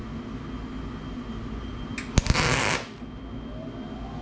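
A single short tack weld on a stainless-steel exhaust tailpipe: a sharp click as the arc strikes, then about half a second of loud hiss from the welding arc that cuts off suddenly, over a steady shop hum.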